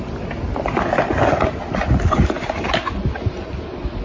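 Cardboard Echo Dot box being handled and opened, with scattered light taps, clicks and rustles as the power adapter and its cable are pulled out of the packaging.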